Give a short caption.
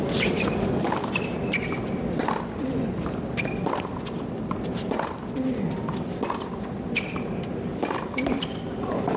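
Tennis rally on a hard court: racquets striking the ball back and forth in sharp pops, with sneakers squeaking and scuffing on the court, over a low crowd murmur.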